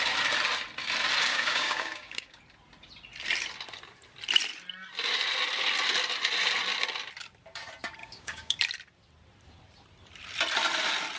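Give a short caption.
Sea snail shells being rubbed and swished by hand in a steel basin of water, clattering against each other and the basin while the water sloshes, in several long stretches with pauses and sharp clicks between them.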